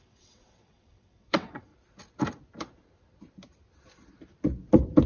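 Irregular metal knocks and clanks from an 18 mm socket wrench working the upper rear shock bolt loose: a few sharp knocks, then heavier thuds near the end.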